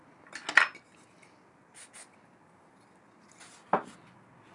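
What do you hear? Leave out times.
Small metal clicks and clinks as a thin metal pick works against the cross slide and oil port of an antique lathe.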